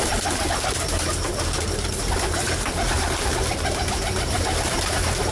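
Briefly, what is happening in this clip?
A flock of Teddy high flyer pigeons cooing together continuously, over a steady low hum.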